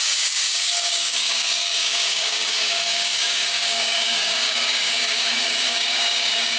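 Angle grinder with its disc on rusty steel, a steady hissing grind over the motor's whine, cutting off suddenly near the end.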